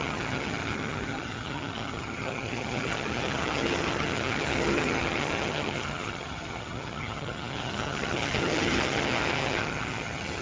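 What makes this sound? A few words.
waves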